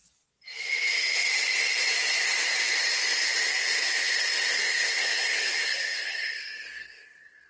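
A woman's long, slow exhale, starting about half a second in and lasting some six seconds before fading out near the end. It is a paced exhale of a yoga breathing exercise, drawn out as the knees sink toward the chest.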